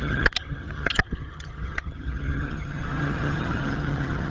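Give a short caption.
KTM Freeride-E electric dirt bike ridden hard off-road.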